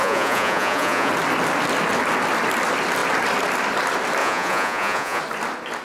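Applause from a crowd of many people clapping, fading out near the end.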